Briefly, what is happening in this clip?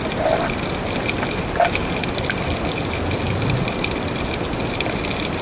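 Underwater ambience: a faint steady hiss.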